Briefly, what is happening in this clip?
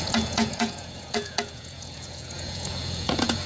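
Sharp knocks against an aluminium cooking pot.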